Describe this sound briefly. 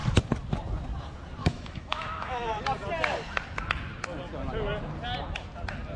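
Players' indistinct shouts and calls during a five-a-side football game.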